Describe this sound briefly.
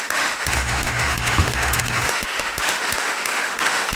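Audience applauding.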